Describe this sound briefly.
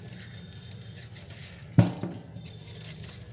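Hands rubbing salt into raw chicken wings over a stainless steel sink, making an uneven wet scrubbing.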